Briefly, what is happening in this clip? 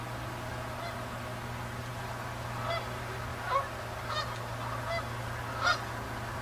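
Geese honking.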